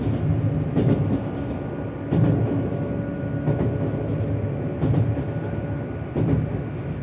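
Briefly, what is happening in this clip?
Izukyu 2100 series electric train running, with the low-pitched hum of its Tōyō Denki TDK806-series traction motors (an MT54-like sound) and gear whine holding a near-steady pitch.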